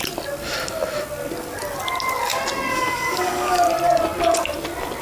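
Close-miked eating sounds: sharp wet mouth clicks and chewing of soft boiled yam and eggplant sauce eaten by hand. Under them runs a faint background of wavering, gliding tones.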